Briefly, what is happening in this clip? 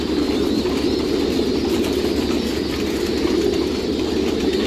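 Many caged domestic pigeons cooing together in a dense, steady chorus.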